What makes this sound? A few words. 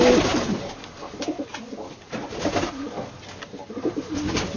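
pigeon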